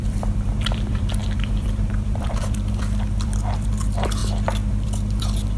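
A nine-week-old golden retriever puppy chewing and crunching pieces of raw apple, with irregular wet crunches as it bites down. A steady low hum runs underneath.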